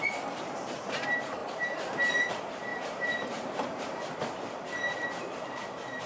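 2 ft narrow-gauge passenger coaches rolling slowly over curved track: wheels clicking over rail joints, with a thin, high wheel squeal from the flanges on the curve that comes and goes several times.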